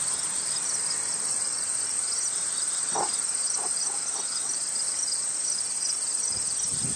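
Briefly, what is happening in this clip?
Background insect chorus.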